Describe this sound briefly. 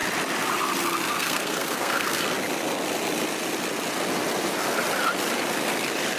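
Several racing kart engines running as the karts lap the circuit: a steady drone, with engine notes that come and go and rise and fall.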